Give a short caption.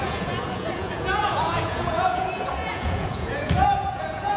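Basketball game in a gym: the ball bouncing on the hardwood floor, with players and spectators calling out, all echoing in the hall.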